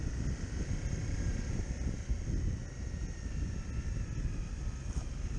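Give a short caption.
Honda CRF250L trail bike's single-cylinder engine running on the move, its note rising and falling with the throttle, under heavy wind buffeting on the microphone.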